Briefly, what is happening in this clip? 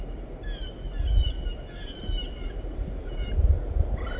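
Wild birds calling: many short, quick chirps repeated throughout, over a low rumble of walking and handling noise.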